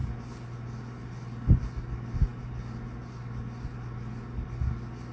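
A faint steady low hum, with two short dull thumps about two seconds in and a couple of softer ones near the end.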